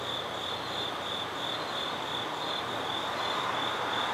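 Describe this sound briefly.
Crickets chirping in a steady, evenly pulsing high trill over a constant background hiss.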